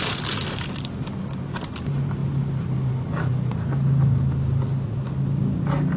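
A brief crinkling rustle, then a knife cutting into soft bread rolls on a plastic cutting board with a few short rasping strokes, over a steady low hum.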